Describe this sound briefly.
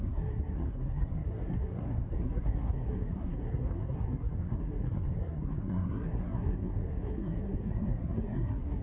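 Car engine accelerating hard in short pulls.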